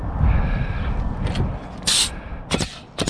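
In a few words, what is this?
nail gun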